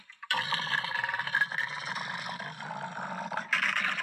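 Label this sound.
monster roar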